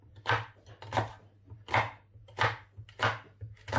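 Kitchen knife slicing through a bundle of long green peppers into rings on a wooden cutting board: six even chops, about one every three-quarters of a second.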